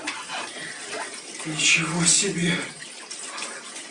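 A man speaking quietly for about a second near the middle, over a steady hiss.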